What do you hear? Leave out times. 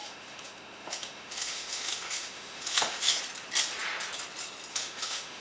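Heavy steel prisoner shackle chain and handcuffs clinking and jangling in irregular bursts as the wearer shifts and turns.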